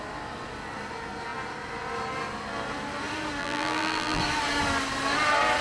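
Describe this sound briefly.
Quadcopter's Avroto 770kv brushless motors and propellers whining on a 4S pack, the pitch rising and falling in repeated throttle surges with quieter stretches between.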